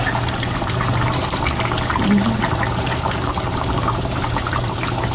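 Fish curry simmering in a pan, a soft steady bubbling with many small pops, and a fork lightly prodding the fish and touching the pan. A low steady hum runs underneath.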